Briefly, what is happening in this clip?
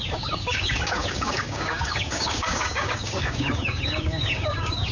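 A flock of chickens clucking and calling, a dense, unbroken chatter of many short high chirps.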